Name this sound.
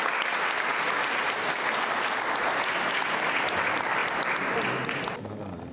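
applause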